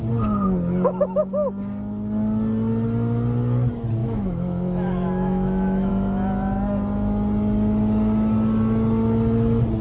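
Honda B16A DOHC VTEC four-cylinder with a Spoon N1 exhaust, heard from inside the cabin, pulling hard through the gears. The engine note climbs steadily in each gear and drops at upshifts about half a second in, about four seconds in and again near the end. A few short chirps sound just after the first shift.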